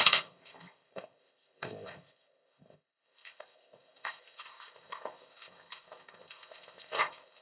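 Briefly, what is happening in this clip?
Work on metal machine parts: irregular knocks and clinks.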